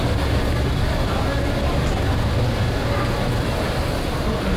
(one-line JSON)
{"title": "龍安黃昏市場, Taoyuan Dist. - Walking in the traditional market", "date": "2017-07-15 18:08:00", "description": "Walking in the traditional market, Traffic sound", "latitude": "24.99", "longitude": "121.28", "altitude": "102", "timezone": "Asia/Taipei"}